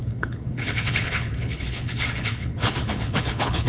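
Paintbrush scrubbing acrylic paint onto a canvas: rapid back-and-forth scratchy strokes that start about a second in and keep going.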